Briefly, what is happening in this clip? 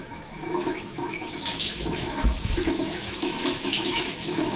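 Shower water running steadily, spraying and splashing onto a hand and the tiled wall.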